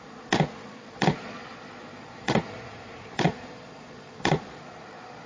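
Five faint computer mouse clicks about a second apart, each a quick press-and-release pair, pressing the keys of an on-screen calculator keypad.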